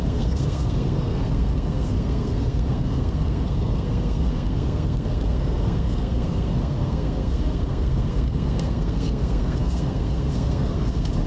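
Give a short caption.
Steady cabin noise of an Airbus A319 in descent, heard from a window seat over the wing: an even low rumble of engines and rushing air.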